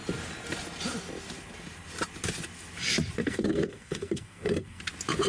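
A dog giving several short, low grumbling 'urrfs' as it gets up, among rustling and knocks.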